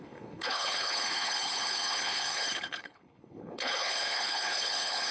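Outboard motor's electric starter cranking the engine in two runs of about two to three seconds each, with a short pause between: a steady high whine and no firing. Typical of the no-spark fault being chased here, with the plug coming out fuel-soaked, which the mechanic suspects is an intermittent spark.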